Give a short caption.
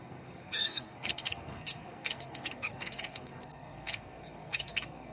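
Male kolibri ninja sunbird calling.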